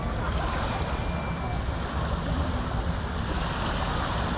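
Wind buffeting the microphone outdoors: a steady, uneven low rumble over a wash of outdoor noise.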